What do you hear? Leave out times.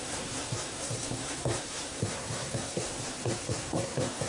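Pencil scratching on paper in runs of quick, short sketching strokes, over a faint steady hum.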